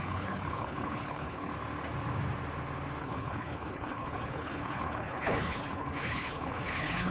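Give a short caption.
Side-loading garbage truck running steadily as it collects wheelie bins.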